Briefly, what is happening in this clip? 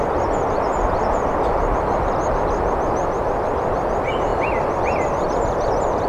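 Outdoor ambience: a steady rushing hiss with small birds chirping and trilling on and off throughout.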